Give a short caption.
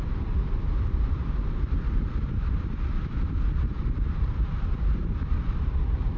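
A car driving along a road: a steady low rumble of engine and tyre noise that holds even throughout.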